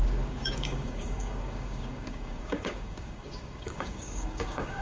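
Close-miked mukbang eating sounds: fried chicken picked apart with the fingers and chewed, giving scattered small clicks and soft wet squishes, with one sharper click a little under three seconds in.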